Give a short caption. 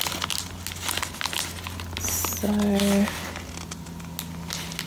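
Clear plastic wrapping and a paper tag crinkling as they are handled.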